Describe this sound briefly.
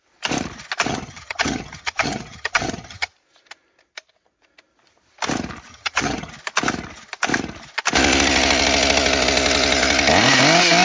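Stihl MS 201 T top-handle two-stroke chainsaw being pull-started: two runs of quick tugs on the starter cord.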